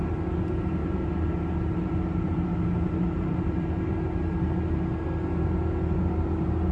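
Case IH Quadtrac 620 tracked tractor's diesel engine running steadily under load while pulling a seed drill, heard from inside the cab as an even drone with a fainter steady whine above it.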